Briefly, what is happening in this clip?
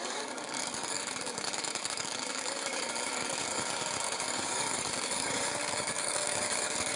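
Snowmobile engines idling at the drag-race starting line.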